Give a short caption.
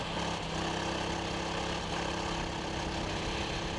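Go-kart engine heard up close from an onboard camera during a race, its pitch climbing slowly as the kart accelerates down the straights.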